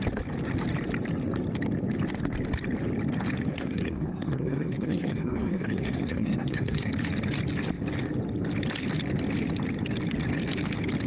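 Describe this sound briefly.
Water noise recorded by a camera held underwater just below the surface: a steady, muffled rush with a few faint clicks.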